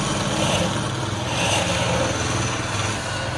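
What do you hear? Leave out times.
Wood lathe motor running with a steady hum while a hand-held gouge cuts the spinning wooden stock: a continuous rough scraping of shavings being peeled off, swelling and easing as the tool is worked along the piece.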